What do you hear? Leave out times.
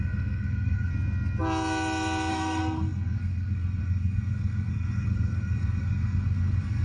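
Diesel freight locomotive sounding its horn in the grade-crossing signal: long, long, short, long.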